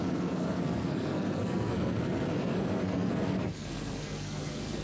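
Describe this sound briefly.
Outdoor street ambience: a steady rush of noise.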